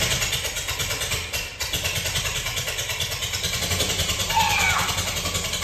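Farmall M tractor's four-cylinder engine running with a steady, rapid, even beat.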